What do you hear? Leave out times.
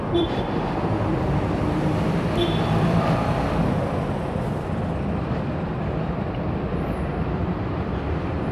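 Street traffic.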